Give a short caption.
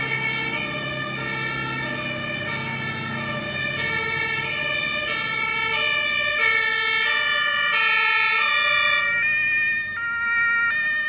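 Two-tone fire engine sirens (German Martinshorn), each stepping back and forth between two pitches, with more than one sounding at once out of step.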